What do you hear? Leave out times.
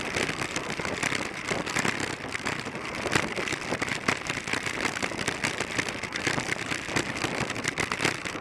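Steady rushing noise of riding in a track-bike pack at about 28 mph, from wind and tyres on the concrete track, with a dense crackle throughout.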